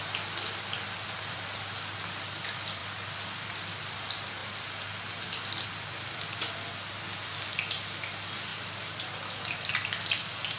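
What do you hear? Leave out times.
Skewered chicken pieces deep-frying in a pan of hot oil: a steady bubbling sizzle with scattered crackles and pops, over a steady low hum.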